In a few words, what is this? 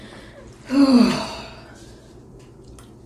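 person eating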